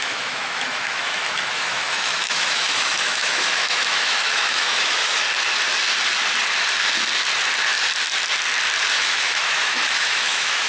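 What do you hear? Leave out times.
Model freight train running past close by.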